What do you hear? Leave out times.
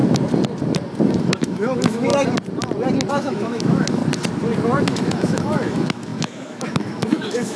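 Indistinct voices talking over the counter, mixed with many sharp clicks and knocks of handling noise on the microphone.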